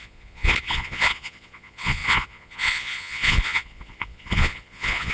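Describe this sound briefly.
Action camera being handled and knocked about while its wearer climbs a tree.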